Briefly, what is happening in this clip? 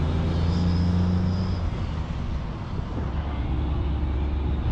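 Large diesel harvest machinery, combine harvester and tractor engines, running under load in a corn field, with a steady rush of machine noise. The engine note shifts up and down several times as speed and load change.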